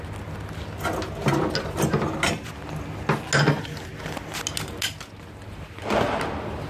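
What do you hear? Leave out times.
A socket wrench loosening the oil drain bolt under a Lindy 125cc engine: irregular metal clicks, clinks and knocks from the tool on the bolt and the drain pan.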